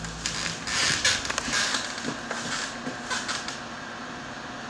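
Rustling and a few light knocks as a plate and a glass of water are set down on a small wooden table, giving way to a steady hiss about four seconds in.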